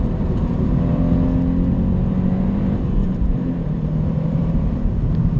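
Car engine and road rumble heard from inside the cabin while driving at speed on a track. The engine note climbs slightly, drops a little about halfway through, then holds steady.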